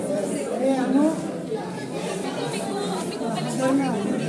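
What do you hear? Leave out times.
Indistinct chatter of several people talking at once, voices overlapping with no pause.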